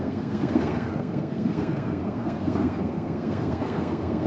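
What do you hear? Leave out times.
Double-stack intermodal container train rolling past close by: a steady rumble of steel wheels on the rails with frequent irregular clicks and clatter from the well cars.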